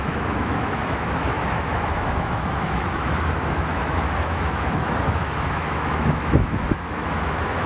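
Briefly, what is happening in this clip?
Busy multi-lane highway traffic: cars, SUVs and vans passing at speed, a steady wash of engine and tyre noise.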